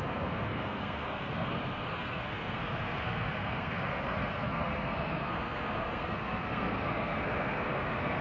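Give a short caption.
Jet airliner engines during landing.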